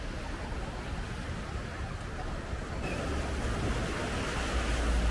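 Ocean surf washing onto a sandy beach, swelling louder from about three seconds in.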